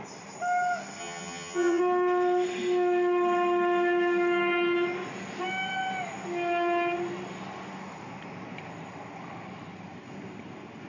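Electric locomotive air horn: a short toot about half a second in, one long blast of about three seconds, then two short blasts, over the steady rumble of a long train of loaded flatcars rolling past.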